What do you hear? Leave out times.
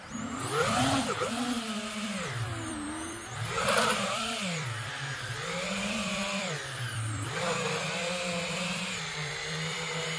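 Brushless motors and propellers of a 5-inch FPV quadcopter, heard from its onboard camera, whining with the pitch rising and falling again and again as the throttle is worked.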